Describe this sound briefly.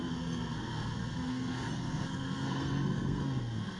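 Jet ski engine running at high revs to pump water up the hose to a flyboard, over the hiss of the water jets spraying.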